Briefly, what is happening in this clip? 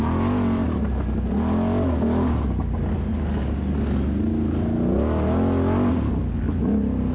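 ATV engine running under load, its revs rising and falling again and again as it is ridden.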